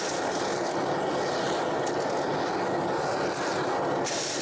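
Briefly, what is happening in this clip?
Metal-melting furnace running with a steady, even rushing noise while aluminium melts in its crucible.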